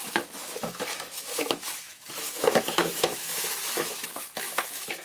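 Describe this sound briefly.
Clear plastic zip bags and bubble wrap crinkling and a cardboard box being opened and handled, in irregular rustling bursts with small clicks and knocks.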